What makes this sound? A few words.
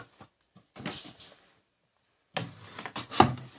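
handling noise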